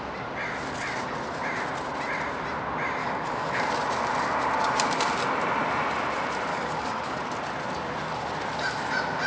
Soundscapes > Urban
Every morning I feed a group of crows in my neighborhood. Usually they are more vocal but they don't care for the microphone even though it is hidden inside. This is the crows swooping in and landing on the fire escape where the food is, you can also hear the little tinking when they pick something out of the bowl.
field-recording, caw